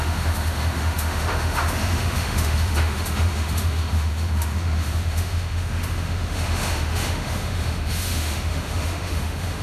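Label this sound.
freight train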